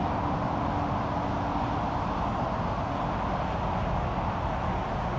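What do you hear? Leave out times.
Steady, even roar of jet airliner engines running at the airfield, with no rise or fall in level.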